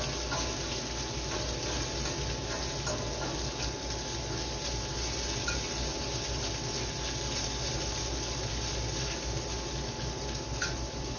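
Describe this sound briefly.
Chopped onion, sweet peppers and sausage pieces sizzling in a skillet over a gas burner, stirred now and then with a few sharp clicks.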